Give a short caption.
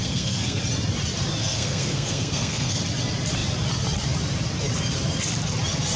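Steady low rumble with an even hiss, broken by a few faint clicks.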